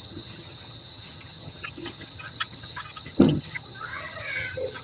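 Insects droning steadily at a high pitch. There is one dull thump about three and a half seconds in, and a few faint bird chirps near the end.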